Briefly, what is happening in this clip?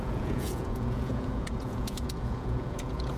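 Scattered sharp clicks of a long ratchet working the cylinder head bolts through their final 70-degree angle-torque pass, over a steady low rumble.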